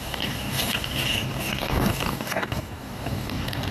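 Folded paper instruction leaflet being unfolded and handled: crisp crinkling and rustling, busiest in the first three seconds, over a faint steady hum.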